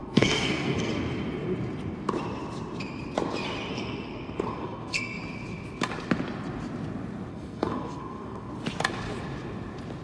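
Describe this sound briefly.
Tennis rally on an indoor hard court.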